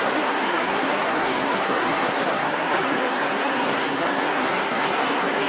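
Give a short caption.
Running water rushing steadily and evenly, with no change in level.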